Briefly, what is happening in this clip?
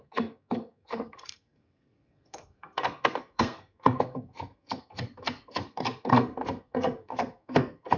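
Screwdriver backing screws out of a keyboard case.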